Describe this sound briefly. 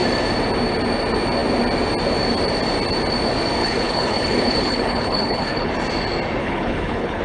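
ÖBB Railjet train running slowly through the station: steady rumble of wheels on rails with wheel squeal.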